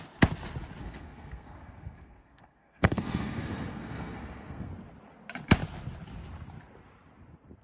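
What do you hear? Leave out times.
Aerial fireworks bursting.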